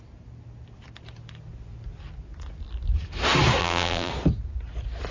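Wooden slide-out table being pushed back into its slot in an SUV's rear cargo platform: a scraping slide of about a second, starting about three seconds in and ending with a light knock.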